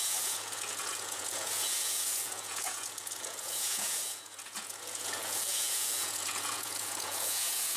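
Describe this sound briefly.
Automatic tea pouch packing machine running, forming and sealing a continuous chain of tea pouches.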